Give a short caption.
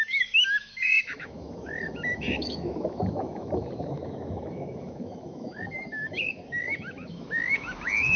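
Songbirds singing in short phrases of chirps and whistles, with pauses between them.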